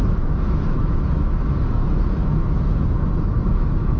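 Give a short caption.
Car driving on town streets: steady low rumble of engine and tyre noise.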